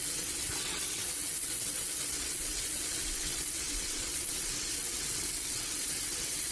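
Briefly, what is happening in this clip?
Kitchen tap running steadily into a stainless steel sink, the stream falling onto raw chicken gizzards.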